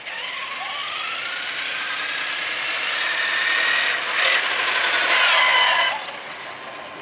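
Radio-controlled Red Cat Shredder XR truck driving: its motor and gears whine, rising steadily in pitch as it speeds up, then a louder, rougher burst as it passes close by about five and a half seconds in.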